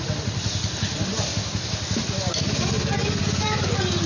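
A screwdriver scraping and working around the oil-seal seat in the hub of a metal motor end cover, a fast, even scratching that grows louder in the second half, with one sharp click about two and a half seconds in.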